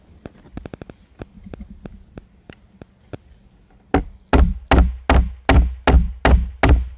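Claw hammer striking a steel nail held upright on a wooden board: about nine sharp blows in a steady rhythm in the second half, with a faint metallic ring. The nail's point is being hammered blunt so that it crushes through the wood fibres instead of splitting the board.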